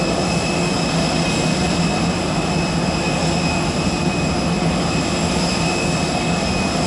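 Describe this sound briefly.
Parked Airbus A320-family airliner running with a steady high whine over a low drone.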